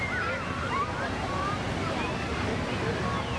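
Crown Fountain water splashing steadily into its shallow pool, an even rush. Children's high voices shout and squeal faintly over it, mostly in the first half.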